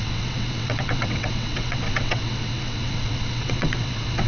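Computer keyboard keys clicking irregularly as a word is typed, over a steady low hum.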